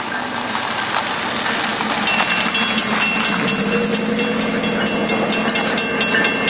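Canadian Pacific intermodal freight train passing behind ES44AC and AC4400CW diesel locomotives, with a steady running noise. From about two and a half seconds in come a low engine drone, a high steady ringing tone and a fast run of regular clicks.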